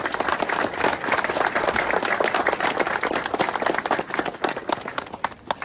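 Crowd applauding: many hands clapping, starting suddenly and thinning to a few scattered claps near the end.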